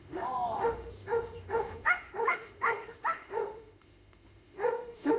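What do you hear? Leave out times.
A dog barking repeatedly.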